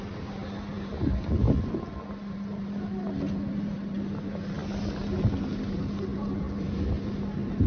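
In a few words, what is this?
hum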